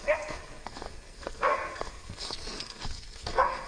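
A dog barking a few short barks, over the steady crunch of footsteps in snow.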